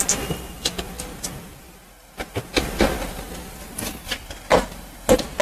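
A quiet room with a handful of faint, brief clicks scattered through it.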